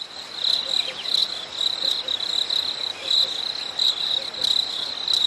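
Crickets chirping in a faint, steady high trill that pulses evenly.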